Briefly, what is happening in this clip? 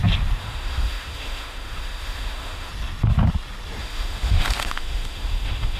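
Wind buffeting the microphone and water rushing along the hull of a heeled sailing yacht as it drives through waves. Several thumps come through.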